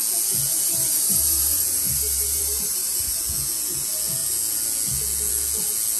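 Electric tattoo machine buzzing steadily while it tattoos skin.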